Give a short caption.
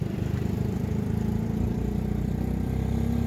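Qingqi motorcycle rickshaw's small engine running under way, heard from on board, with road noise. The engine note dips and picks up again several times.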